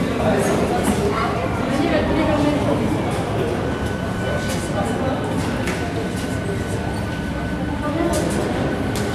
Chem. du Verdon, Toulouse, France - metro station
metro station
Captation : Zoom H4n
France métropolitaine, France, 19 December